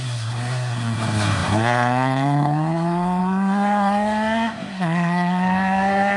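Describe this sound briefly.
A rally car engine accelerating hard, getting louder as it comes closer, its pitch climbing steadily.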